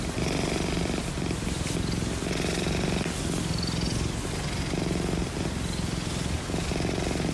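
Oriental Shorthair cat purring steadily while its belly is stroked, the purr growing stronger in stretches about every two seconds.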